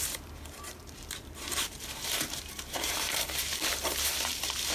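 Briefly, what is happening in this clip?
Padded paper mailer being handled and cut open with scissors: irregular crinkling and rustling of the stiff paper.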